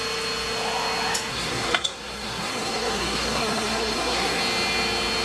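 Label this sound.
router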